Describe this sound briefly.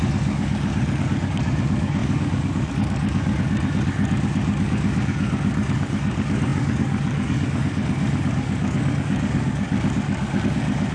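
Harley-Davidson V-twin motorcycle with a sidecar idling with a steady, even pulse.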